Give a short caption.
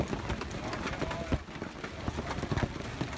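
Heavy hail pelting down on pavement and parked cars: a loud, dense clatter of countless small impacts.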